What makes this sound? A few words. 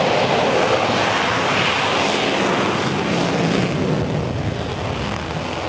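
jet engine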